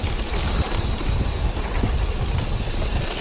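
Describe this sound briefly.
Wind buffeting the microphone of a camera on a mountain bike riding fast down a dirt trail.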